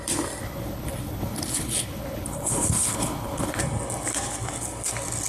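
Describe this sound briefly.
Paper Pokémon card pack being handled and torn open.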